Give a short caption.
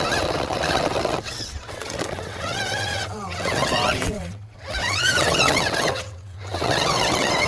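Custom six-wheel-drive RC tow truck's electric motor and gear drivetrain whining as it crawls over rocks.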